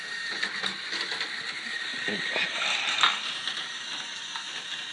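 Small motor of a toy train engine whirring steadily as it runs along plastic track, with light clicks and one louder knock about three seconds in.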